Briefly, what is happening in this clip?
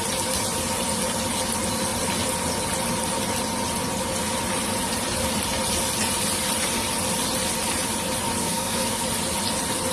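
Chopped garlic sizzling in hot oil in a stainless steel frying pan, stirred with a wooden spatula.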